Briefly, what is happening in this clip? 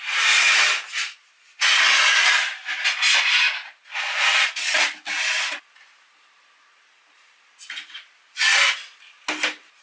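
Hinged laminated Douglas-fir tabletop panels being folded up.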